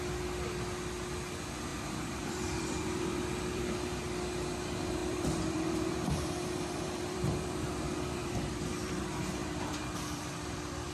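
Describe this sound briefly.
Blow-fill-seal vial trim-die line and its conveyor running: a steady machine hum with a strong held low tone. A few sharp knocks are scattered through it.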